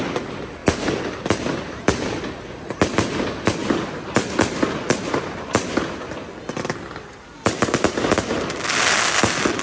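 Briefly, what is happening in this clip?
Fireworks going off overhead.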